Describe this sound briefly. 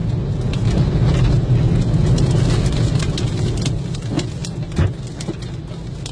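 Tornado-force wind and rain buffeting a car, heard from inside the cabin: a low rumble that swells and eases in gusts, with scattered hits of rain and debris on the bodywork and windscreen.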